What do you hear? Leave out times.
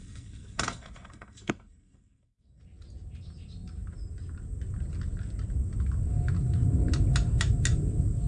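Hot water poured from a kettle into two steel camp mugs.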